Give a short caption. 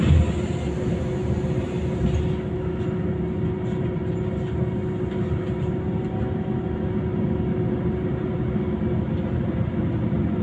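Scania Citywide CNG city bus heard from inside the passenger cabin while moving in slow traffic: a steady engine and drivetrain drone with a held hum.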